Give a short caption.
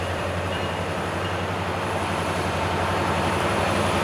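Norfolk Southern diesel locomotives approach at the head of a double-stack container train, their engines running with a steady low drone that grows louder as they near.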